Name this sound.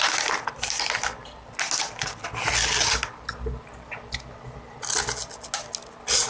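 wafer eating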